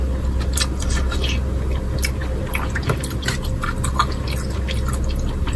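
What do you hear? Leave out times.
A plastic spoon stirring and scraping in a plastic takeout bowl of sundae gukbap, making many small, irregular clicks.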